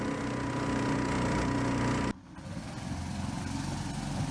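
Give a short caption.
7-horsepower air-cooled small engine on a Mud Skipper surface-drive mud motor, running steadily under way and pushing a jon boat.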